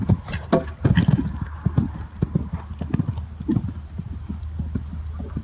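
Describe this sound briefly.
Horse cantering on a sand arena.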